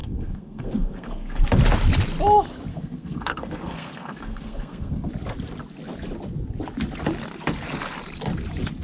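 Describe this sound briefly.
Wind buffeting the microphone on a small fishing boat, with irregular knocks and clatter of gear on deck as a dhufish is landed.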